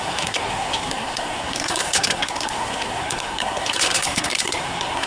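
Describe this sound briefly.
A knife scoring slits in puff pastry on parchment paper over aluminium foil: scattered light crinkles and ticks of the paper and foil in small clusters, over a steady background hum.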